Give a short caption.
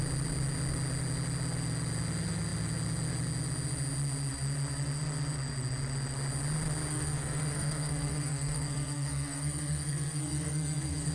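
Small quadcopter's electric motors and propellers buzzing steadily in flight, the pitch shifting a little as the throttle changes, with a thin steady high-pitched whine above it.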